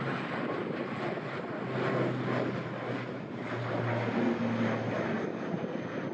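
ATR 72-600 turboprop airliner at takeoff power as it climbs out just after liftoff. Its two propeller engines give a steady drone with a low propeller hum that wavers slightly in pitch.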